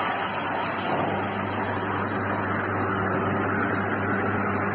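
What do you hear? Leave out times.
CNC plasma cutting machine humming steadily.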